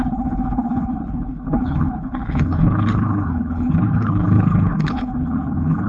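Kawasaki KLR250's single-cylinder four-stroke engine pulling through mud, its revs rising and falling several times, with a few sharp clicks and knocks from the bike over the ruts.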